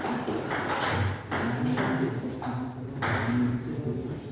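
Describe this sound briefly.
Table tennis ball clicking off paddles and the table in quick rallies.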